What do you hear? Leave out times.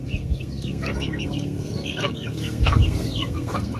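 Chickens clucking.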